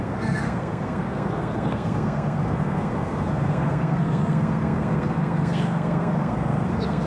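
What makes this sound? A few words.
bald eagle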